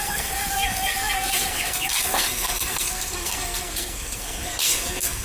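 Birds calling outdoors: a held whistle-like note and a quick run of about six short chirps about a second in. Sharp metal clinks, the loudest near the end, fit a steel ladle knocking on the steel serving pot.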